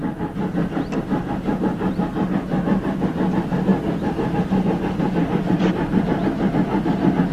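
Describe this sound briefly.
Steam-hauled passenger train passing close by.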